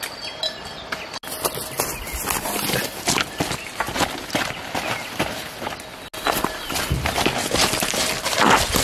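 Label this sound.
footsteps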